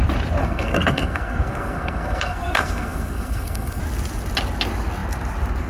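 Outdoor city night ambience: a low, steady rumble of distant traffic with a few scattered sharp clicks and knocks, the loudest one about two and a half seconds in.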